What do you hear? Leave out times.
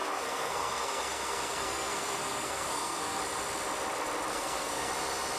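Electric angle grinder running at speed.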